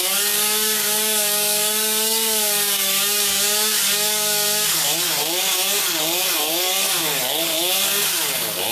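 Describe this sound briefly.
Chainsaw idling.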